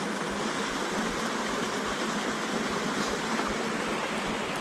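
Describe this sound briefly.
Mountain creek water rushing steadily.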